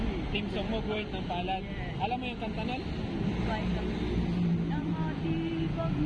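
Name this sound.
road traffic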